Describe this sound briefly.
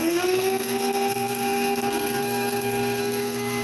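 Electric blade coffee grinder running, chopping dried hot peppers into a finer powder.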